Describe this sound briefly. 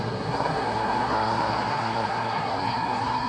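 A Tobu 6050 series electric train running away along the track.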